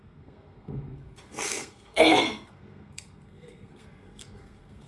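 A person's breathy gasps: a short noisy breath, then just after two seconds a loud sharp exhale with a voiced tone that falls in pitch.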